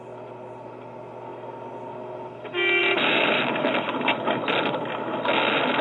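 Tractor-trailer cab interior: the truck runs with a steady drone, then a brief horn blast about two and a half seconds in, followed by loud rattling, banging and rumbling as the truck swerves off the road into the ditch. The sound cuts off suddenly at the end.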